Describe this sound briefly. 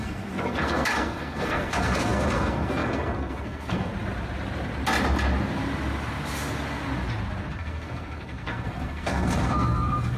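Front-loading garbage truck working a steel dumpster: several loud metal bangs as the raised container is shaken out over the hopper.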